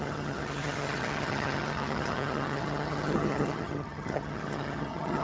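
Wind buffeting the microphone outdoors: a steady low rumble with louder, irregular gusts about three seconds in and again near the end.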